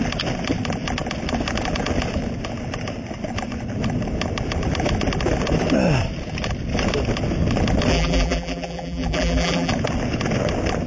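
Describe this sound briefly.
Mountain bike descending a rocky dirt singletrack: tyres rolling and crunching over dirt and loose stones, with the bike rattling and clattering over bumps in a dense run of knocks, louder in stretches.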